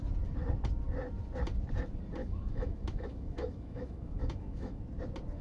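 Air filter being screwed by hand onto the intake of a Truper COMP-KIT25 air compressor: an even run of light clicks, about two or three a second, as it is turned on its threads, over a low rumble of handling noise.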